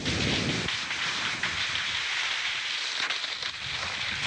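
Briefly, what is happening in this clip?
Steady rushing hiss of skis sliding over corn snow and wind on the microphone, with uneven low gusts buffeting throughout.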